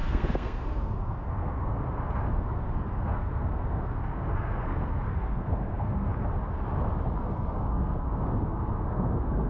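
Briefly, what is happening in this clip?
A car driving, with a steady low rumble of road and engine noise.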